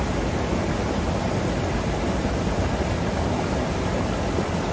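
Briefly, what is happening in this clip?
Steady rush of running and falling water from a landscaped rockwork fountain into a shallow pool.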